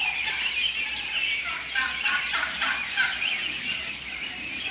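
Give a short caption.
A flock of wild turkeys calling, many calls overlapping one another.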